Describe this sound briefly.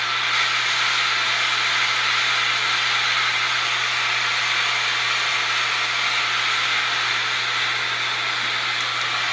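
Steady hiss with a low hum beneath it.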